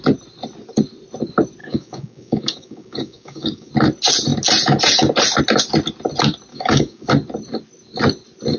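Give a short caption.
Ratchet clicking in short, irregular runs as a chainsaw carburetor's mounting nut is run down onto its stud.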